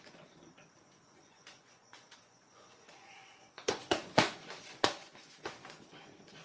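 Gloved punches landing on a hanging heavy punching bag: a flurry of five sharp hits starting about three and a half seconds in.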